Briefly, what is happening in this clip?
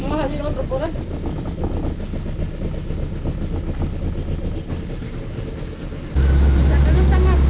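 Boat's outboard motor.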